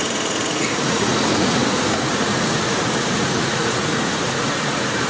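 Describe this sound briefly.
Ford 5.4 V8 engine held at about 3,000 rpm in park, giving a loud, harsh, annoying noise that comes from a restricted exhaust: plugged catalytic converters building 6 to 9 psi of back pressure, with pressure escaping from somewhere in the intake, crankcase or exhaust.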